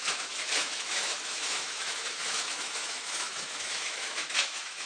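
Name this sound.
plastic wrap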